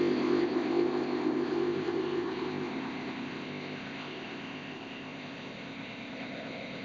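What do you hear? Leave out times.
PKP class EP07 electric locomotive hauling a passenger train, approaching and passing.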